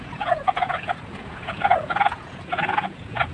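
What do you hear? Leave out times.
Poultry calling repeatedly in the background in short calls.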